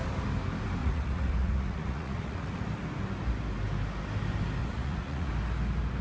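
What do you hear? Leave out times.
Steady street traffic noise: a continuous low rumble of passing vehicles, with a faint hum running through it.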